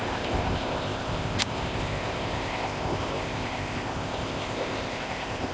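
Steady rush of a creek's riffle, with two brief sharp clicks, one at the start and one a little under one and a half seconds in.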